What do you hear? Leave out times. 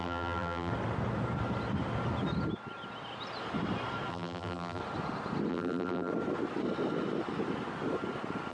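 Steady rumble of road traffic mixed with wind gusting on the microphone.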